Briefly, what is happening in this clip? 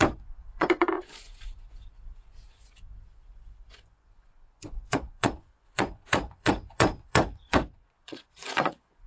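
Hammer driving nails into pallet-wood stringers, spliced together for roof rafters.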